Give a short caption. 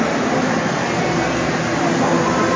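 Shopping-mall ambience: a steady wash of indistinct voices and echoing hall noise.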